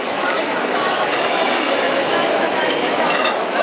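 The steady hubbub of many diners talking in a busy restaurant hall, with a few sharp clinks of cutlery and dishes, around a second in and again about three seconds in.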